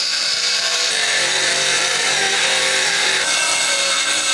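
Handheld circular saw running and cutting through a plywood sheet, its pitch changing about a second in and again near the end.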